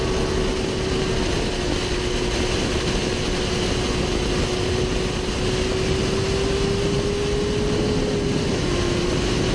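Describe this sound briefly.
Sport motorcycle engine at a steady high cruising speed under heavy wind rush on the microphone.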